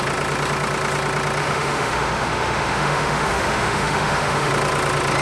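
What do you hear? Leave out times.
Ford 555 backhoe's engine running steadily while the boom and thumb work.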